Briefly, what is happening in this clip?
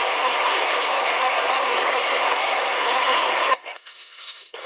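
Drill press bit cutting into a metal bar held in a machine vise.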